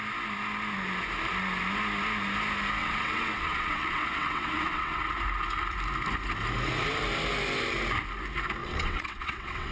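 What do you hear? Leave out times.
Dirt-track race car engine running hard at racing speed, heard from the cockpit with a loud, dense roar.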